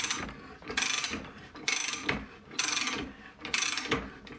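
Socket ratchet wrench being swung back and forth on a large hex nut on a threaded steel rod, its pawl clicking in a short burst on each stroke, about once a second, five times.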